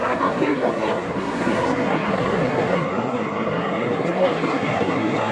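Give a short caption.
Car driving along a highway, heard from inside the cabin: steady road and engine noise, with a voice talking over it.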